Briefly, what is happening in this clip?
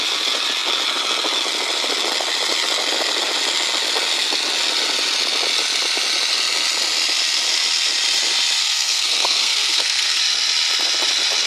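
Helicopter in flight heard in the cabin through the intercom: a steady turbine whine over a rushing noise.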